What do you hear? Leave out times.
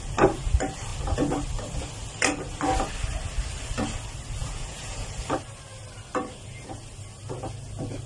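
Stir-frying in a wok: a spatula scrapes and knocks against the pan at irregular intervals over a steady sizzle of the fish and greens cooking.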